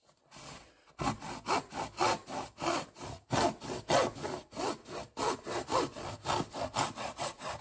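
Hand hacksaw cutting a piece off a plastic golf cart air box, in steady back-and-forth strokes about three a second. The strokes start about a second in.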